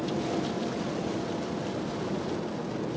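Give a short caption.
Steady road and engine noise inside the cabin of a moving car.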